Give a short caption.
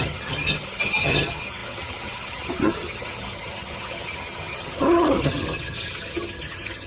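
Tap water running into a kitchen sink as dishes are rinsed.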